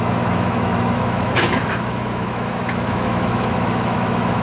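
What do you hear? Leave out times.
Kirloskar diesel engine of a 2007 JCB 3DX backhoe loader running steadily while the backhoe works.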